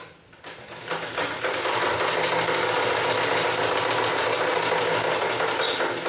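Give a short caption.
Merritt sewing machine stitching a seam.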